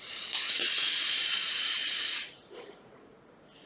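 Aspire Cleito Pro tank with a 0.5-ohm coil, fired at 75 W on the Puxos mod, being drawn on: a steady hiss of air pulled through the tank while the coil vaporises, lasting about two and a half seconds, with two small clicks in the first second.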